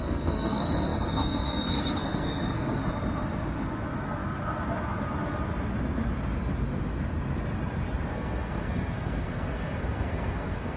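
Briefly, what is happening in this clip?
Freight train rolling past on a curve.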